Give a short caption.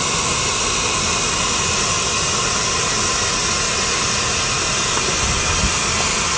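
NextBlower mini high-speed electric air pump running steadily, a continuous rush of blown air, as it inflates an air lounger through its valve.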